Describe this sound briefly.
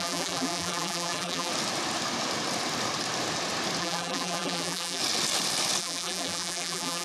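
Steady rushing of a small rocky stream.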